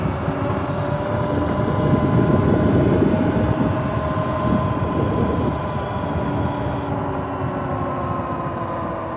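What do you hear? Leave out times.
Sur-Ron X electric dirt bike under way: the electric motor and drive whine, their pitch slowly rising and falling with speed over steady road and wind noise.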